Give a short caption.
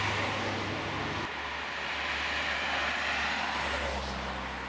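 Classic cars driving past one after another, engines running over tyre and road noise.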